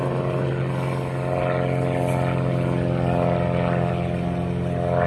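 Propeller engines of two small planes flying overhead, a steady drone whose pitch slowly swells and wavers, over the low steady hum of an idling truck engine.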